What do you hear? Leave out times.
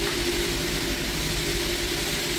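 Rotary floor buffer running steadily, its abrasive screen pad scrubbing built-up wax off a hardwood floor, with a steady hum.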